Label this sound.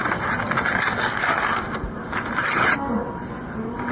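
aluminium foil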